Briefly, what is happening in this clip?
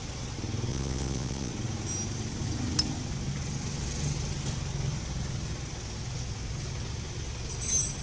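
Steady low rumble of a motor vehicle engine running.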